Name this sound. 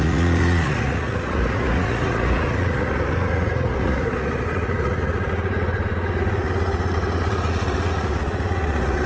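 ATV engine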